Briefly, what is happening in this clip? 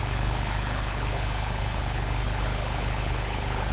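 Toro Wheel Horse 520H's Onan P220 twin-cylinder engine running steadily at an even speed.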